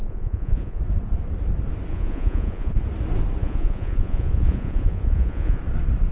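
Low rumble of a taxiing Airbus A330-200F freighter's jet engines at low power, heavily buffeted by gusting wind on the microphone.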